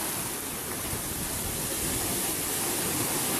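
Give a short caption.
Steady rush of seawater churning and foaming along the hull of a moving vessel, rising and falling in slow swells, with wind on the microphone.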